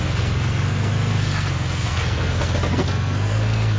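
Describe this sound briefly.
Side-by-side UTV engine running steadily as the machine crawls along the trail.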